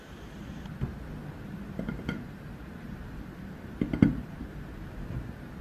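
Soft taps and light clicks as baked financiers are set down one by one on a ceramic plate, a few small knocks spaced a second or two apart.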